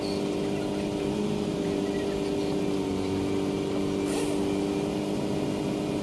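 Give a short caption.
Bucket truck's engine running steadily at a constant speed, a continuous hum, while its aerial lift boom is in use.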